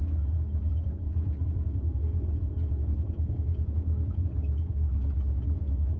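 A vehicle engine running steadily, a deep low hum with a fast flutter in its loudness.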